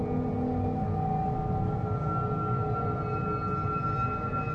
lisbon goethe institut - sound installation
sound installation in the garden of goethe institute